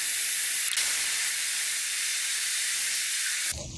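Heat gun blowing a steady hiss of hot air with a faint, very high whine, shrinking heat-shrink butt connectors on wiring. It cuts off suddenly near the end.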